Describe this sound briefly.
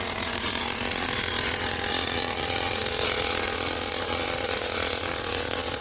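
Compact diesel tractor engine idling steadily, the low drone holding even throughout.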